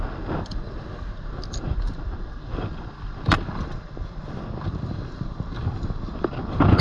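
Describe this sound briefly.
Wind rumbling over a head-mounted camera microphone high in a tree, with scattered clicks, knocks and rustles as the climber handles the rope and metal rigging hardware (pulley and carabiners) and brushes through branches.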